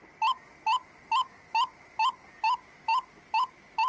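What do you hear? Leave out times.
White-breasted waterhen calling.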